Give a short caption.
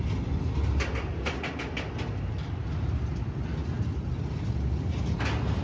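A freight train of tank wagons rolling past.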